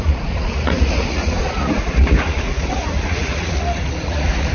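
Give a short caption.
Wind noise buffeting a phone microphone outdoors, a steady low rumble with a few short low thumps, under faint distant voices.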